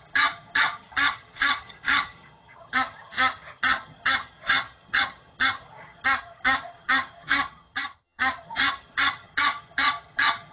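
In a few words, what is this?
duck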